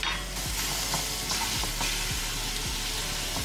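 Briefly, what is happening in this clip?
Diced onion, paneer and bell peppers sizzling in a little oil in a steel kadhai, with a spoon clicking and scraping against the pan as they are stirred.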